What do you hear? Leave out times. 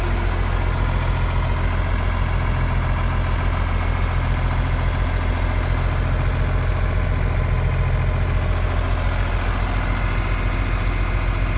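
1975 John Deere 4630 tractor's six-cylinder diesel engine idling steadily.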